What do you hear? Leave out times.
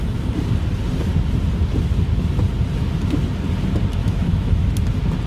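Heavy rain on a car driving on a wet freeway, heard from inside the cabin: a steady low rumble of tyres and wind under the hiss of the rain.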